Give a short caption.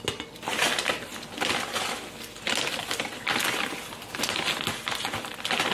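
Repotting by hand: a plastic potting-soil bag crinkling as soil is poured from it and patters into a ceramic pot, with irregular rustles and small knocks and clinks of the pot and saucer.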